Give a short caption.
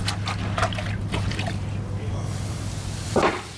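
Wet sponge wiping and scrubbing over bluestone pavers and fresh Portland cement joints in short wet strokes, cleaning the cement film off the stone face.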